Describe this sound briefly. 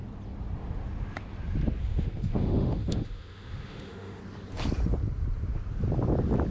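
Wind buffeting the camera microphone in strong, uneven gusts.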